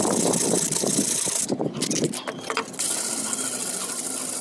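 Hand sanding of a wooden knife handle: rasping back-and-forth sandpaper strokes for about the first two seconds, then quieter.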